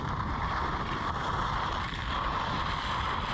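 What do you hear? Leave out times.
Steady rush of wind on an action camera's microphone while skiing at speed down a groomed piste, mixed with the hiss and scrape of skis carving on packed snow.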